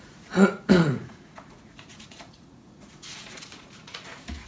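A man clears his throat in two short bursts about a second in, then faint rustling of book pages being leafed through.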